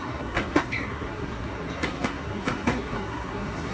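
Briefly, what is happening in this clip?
Metra commuter train of bilevel cars passing with its wheels clicking over rail joints.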